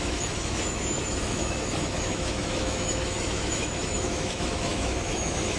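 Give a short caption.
Track-laying machine running as it travels over newly laid concrete sleepers: a steady machinery and engine drone with a low rumble.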